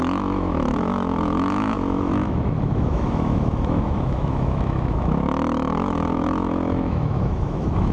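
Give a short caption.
Dirt bike engine heard from the rider's helmet camera, revving up and falling back again and again as the bike accelerates, shifts and slows for turns on a motocross track.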